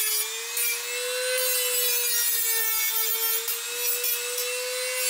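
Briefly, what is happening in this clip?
Corded rotary tool running at high speed, grinding a cast-iron part with a small abrasive stone: a steady high whine whose pitch sags and recovers slightly as the stone bites, over a rasping grinding hiss.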